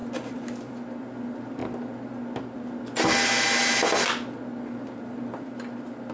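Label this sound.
electric screwdriver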